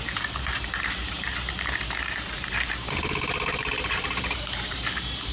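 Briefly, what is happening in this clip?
Plastic toy truck being handled: a few sharp clicks and light ticks.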